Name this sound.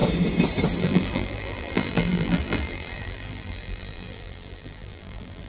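freight train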